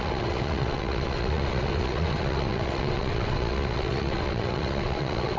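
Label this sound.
elevator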